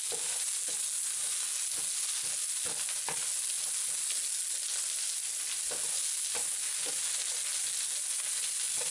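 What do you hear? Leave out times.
Chopped garlic, ginger, green chilies and yellow capsicum sizzling steadily in hot olive oil in a non-stick frying pan, stirred with a wooden spoon that gives irregular light knocks and scrapes against the pan.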